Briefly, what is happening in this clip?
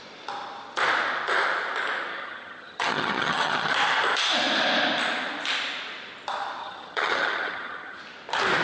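Table tennis ball being hit back and forth, clicking off the paddles and bouncing on the table in several short rallies, with pauses between points. Each hit leaves a ringing echo from the hall.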